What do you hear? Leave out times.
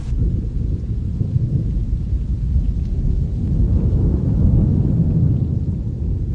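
Heavy rain falling.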